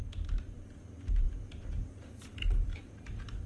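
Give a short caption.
Typing on a computer keyboard: a run of irregular key clicks, with dull low thumps among them.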